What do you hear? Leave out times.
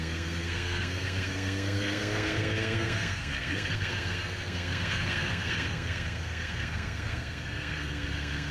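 Suzuki GSX-R1000 inline-four engine accelerating through the gears.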